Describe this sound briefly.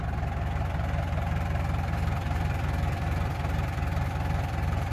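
A New Holland TS90 tractor's diesel engine idling steadily, very smooth.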